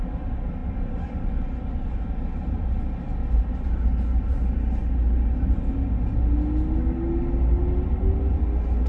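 JR West 221 series electric train running, with a steady low rumble of wheels on rail. From about two-thirds of the way in, a motor whine rises slowly in pitch as the train picks up speed.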